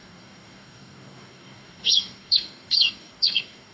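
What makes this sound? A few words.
finch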